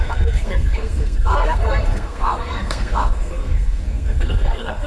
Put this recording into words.
This is a walk around the Kukulcan Pyramyd in Chichen Itza. Tascam DR-40 internal mics. Windy day.